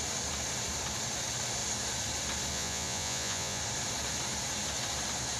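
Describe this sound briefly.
Steady running noise of a passenger train in motion, heard from inside the carriage.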